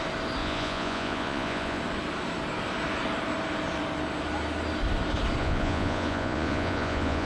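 Boeing 747-400 jetliner's four jet engines running at low thrust as it taxis onto the runway: a steady rush with a thin, even whine. A deeper rumble grows stronger about four and a half seconds in.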